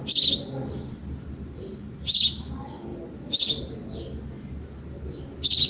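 A bird chirping: four short high-pitched calls a second or two apart, with fainter chirps between them, over a low steady background. The sound cuts off suddenly near the end.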